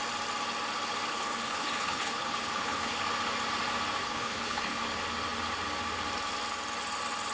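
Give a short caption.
Milling machine spindle running steadily while an 11/64-inch twist drill cuts down through a finned model-engine cylinder.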